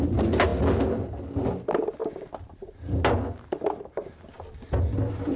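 Cribbing blocks and step chocks pulled from a fire truck's compartment and dropped onto a pile of cribbing on concrete: a series of heavy thuds and clatters a second or so apart.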